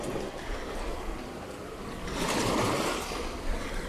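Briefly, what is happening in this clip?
Sea waves breaking and washing up the shore.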